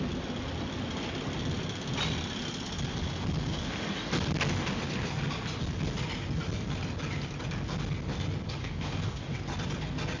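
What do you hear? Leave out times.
Steel roller coaster car on the WildCat climbing its lift hill.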